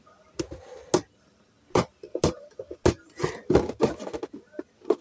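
Clicks and knocks of a hard plastic Hot Wheels container-style case as fingers pry and tap at it to get it open. The three loudest knocks come about two to three seconds in, followed by a run of smaller, quicker clicks.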